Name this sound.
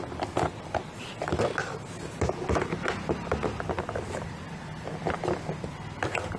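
plastic toy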